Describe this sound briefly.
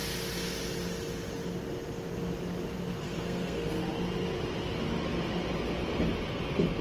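EMU900 electric multiple unit standing at the platform with a steady electrical hum.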